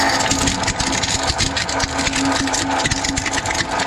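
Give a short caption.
Twin-shaft shredder running with a steady motor hum and whine.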